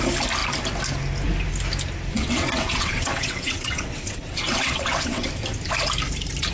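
Pork bones being washed by hand in an aluminium pot of water: the water sloshes and splashes unevenly as the hand swishes the bones around. About halfway through, a stream of water runs into the pot.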